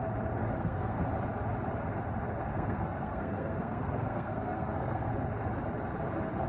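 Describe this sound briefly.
Diesel locomotive's engine running steadily at close range while the train rolls, its drone mixed with the rumble of wheels on the rails.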